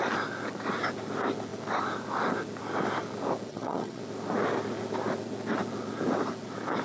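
Footsteps crunching through snow, steady walking at about two steps a second.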